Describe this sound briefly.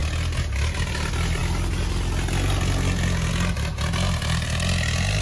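Off-road buggy engine revving hard under load as the buggy climbs a steep dirt slope.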